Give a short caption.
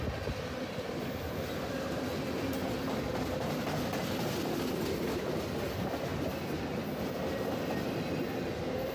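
CSX freight train rolling past, its cars' wheels clattering steadily over the rail joints.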